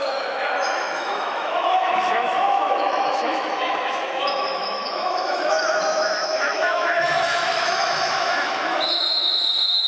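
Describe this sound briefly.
Basketball being dribbled and bouncing on an indoor court during a game, with players' shouts and calls echoing around a large gymnasium.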